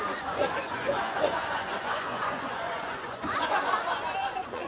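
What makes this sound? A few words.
audience laughter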